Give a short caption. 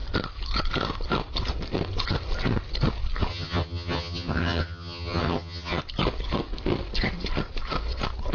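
Hard ice being bitten and chewed.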